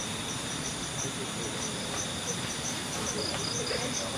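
Crickets and other night insects chirping: short high chirps repeating a few times a second over a steady high-pitched trill.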